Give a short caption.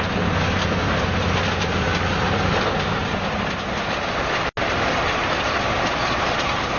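GIPO R131C mobile crusher running under load: a loud, steady clatter of rock being crushed and rattling off its conveyors.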